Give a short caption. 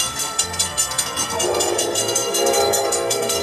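Grade-crossing warning bells ringing steadily and rapidly while an approaching train sounds its horn.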